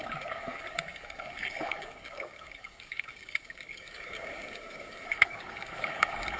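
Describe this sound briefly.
Underwater sound heard through an action camera's waterproof housing: a muffled wash of moving water with scattered small clicks and knocks.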